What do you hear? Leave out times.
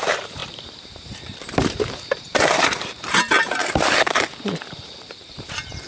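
Hand tools striking a rocky hillside.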